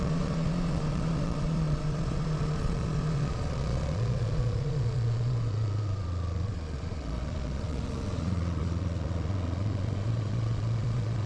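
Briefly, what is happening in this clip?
Motorcycle engine heard from the rider's seat while riding through city traffic. Its note falls and rises several times as the bike slows and accelerates, over steady wind and road noise.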